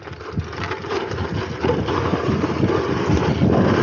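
Jump bike rolling fast down a steep dirt chute: tyres on loose dirt, with frequent knocks and rattles from the bike over bumps and wind noise on the microphone, getting louder as speed builds.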